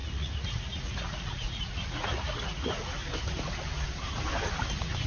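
Outdoor ambience: a steady low rumble with a few faint, scattered animal calls.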